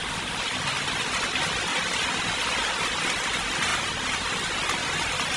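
Steady, even hiss of background noise, with no clear knocks or clicks standing out.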